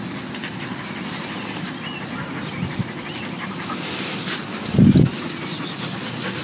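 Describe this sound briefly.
German shepherd panting.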